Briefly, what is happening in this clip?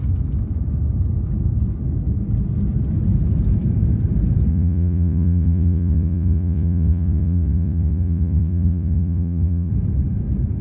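Cabin noise of an Airbus A320-200 heard from a window seat over the wing.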